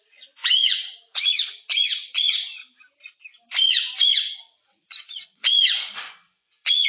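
Indian ringneck parakeet giving a series of short, shrill squawks, about nine, several in quick pairs with brief pauses between groups.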